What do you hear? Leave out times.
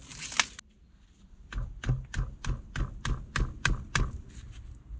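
A few heavy knocks.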